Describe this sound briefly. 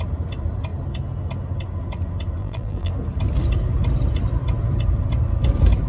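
Steady low rumble of a truck's engine and tyres, heard from inside the cab at highway speed.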